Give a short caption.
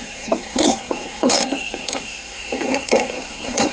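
Hand tools clicking, scraping and knocking on the metal of a Victa Power Torque lawnmower's pull-start assembly as it is unscrewed and taken off the engine: a string of irregular sharp clicks and clatters.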